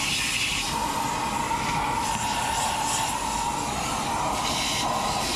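Small portable vacuum running steadily with a constant whine and hiss, its hose nozzle sucking dust out of the upper compartment of a gas furnace.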